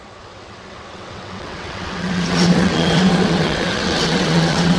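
An NS SGMm Sprinter electric train passing over a level crossing. The rush of wheels on rail builds up and is loudest for about three seconds, with a low steady hum and a few sharp clacks, then fades as the train moves off.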